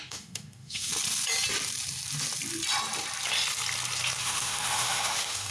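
A sharp tap near the start as an egg is cracked. Then the egg fries in hot oil on a wide, flat iron pan, sizzling steadily.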